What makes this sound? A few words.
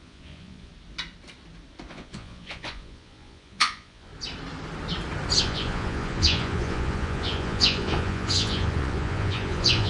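rain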